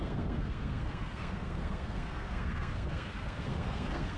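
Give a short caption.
Wind buffeting the microphone, a low uneven rumble, over a soft wash of harbour water.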